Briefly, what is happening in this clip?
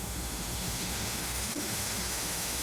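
Hot oil sizzling steadily as folded pieces of spiced wheat-and-maida dough deep-fry in a kadai.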